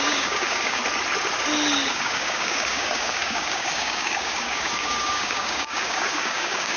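A small rocky creek running over stones, a steady rush of trickling water.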